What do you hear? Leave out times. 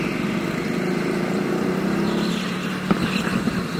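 Rental go-kart engine running hard around a track, its pitch rising and falling repeatedly as it accelerates and lifts off, with brief high squeals now and then.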